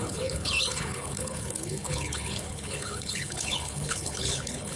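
Tap water pouring and splashing steadily onto budgerigars in a wire cage as they are bathed.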